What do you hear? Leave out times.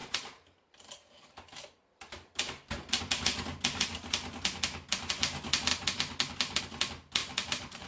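Optima Elite manual portable typewriter being typed on: rapid runs of sharp keystrokes as the typebars strike the platen, in several bursts with short pauses between them. A few softer clicks come first as the paper is rolled in.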